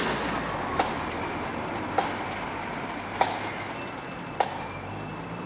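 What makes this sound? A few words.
drum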